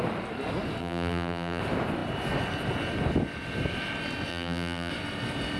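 Large electric scale model helicopter (Vario Schweizer 300C) flying: steady rotor noise with a thin steady whine, and gusty wind rumbling on the microphone.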